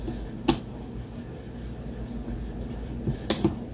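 A few faint, sharp clicks and taps from small objects being handled on a work surface: one a little under a second in, then three in quick succession near the end.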